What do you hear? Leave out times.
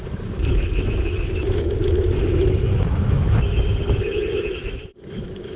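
Gravel bike rolling along a gravel road: steady tyre rumble and frame and camera-mount vibration.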